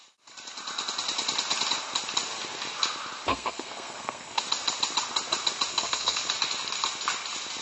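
Paintball markers firing in quick runs, sharp pops at about four to five a second that come and go. There is a single dull knock about three seconds in.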